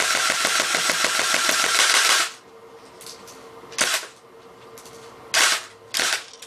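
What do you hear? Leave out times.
Airsoft gun firing plastic BBs into a gel target.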